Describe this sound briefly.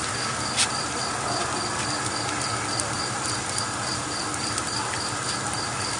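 A cricket chirping steadily in an even, high-pitched pulse, with scattered small crackles and pops from a fire burning a small effigy in a fireplace.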